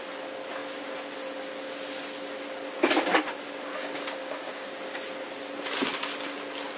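Things being handled on a worktable: a sharp clatter about two and a half seconds in, then a small portable radio being moved over and set down on an acrylic sign near the end, over a steady low hum.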